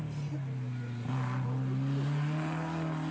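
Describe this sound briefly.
Rally car engines revving hard and changing gear as cars drive a tight, twisting stage. The engine note keeps rising and falling, and several accelerations and lifts are heard one after another.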